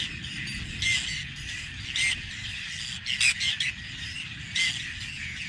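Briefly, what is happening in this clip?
A colony of whiskered terns calling over the wetland: many short, harsh calls overlapping continuously.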